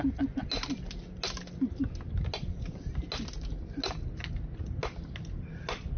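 A hammer striking stone: about eight sharp, ringing blows at a steady pace, a little under a second apart, as a mason trims and dresses stones for a dry stone wall.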